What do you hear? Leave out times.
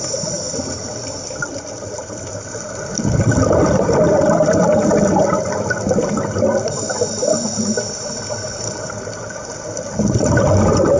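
Scuba diver breathing through a regulator underwater.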